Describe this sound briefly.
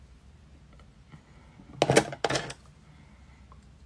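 Handling noise from hair tools.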